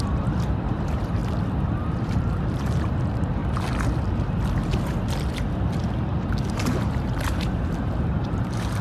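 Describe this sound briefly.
Steady low outdoor rumble beside a wide river, with a few faint ticks and, here and there, faint high tones that rise and fall.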